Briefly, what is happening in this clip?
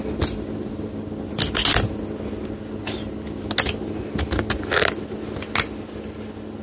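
Short, scattered plastic clicks and crackles as a cat swats and bites a thin plastic strip toy.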